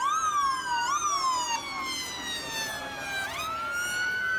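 Two police sirens sounding together: a slow wail that rises and falls, overlapped by a faster sweep that rises and falls about three times in the first two seconds and then fades. The wail climbs again a little past halfway.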